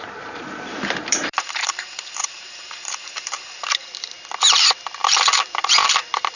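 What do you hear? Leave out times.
Scattered clicks, taps and light rattles of hard plastic parts as a ShurFlo RV water pump's new pressure switch is handled and fitted into the pump housing.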